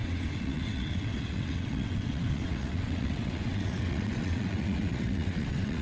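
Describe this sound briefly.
A long train of empty covered cement hopper wagons rolling steadily past on the track: a continuous rumble of steel wheels on rail.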